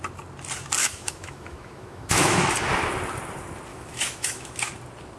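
A single shotgun blast about two and a half seconds in, the loudest sound by far, ringing off over about a second and a half. It is preceded by a few sharp handling clicks and followed by clicks of the pump-action slide being worked.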